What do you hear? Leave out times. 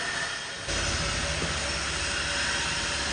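MIG welder laying a bead on steel exhaust tubing.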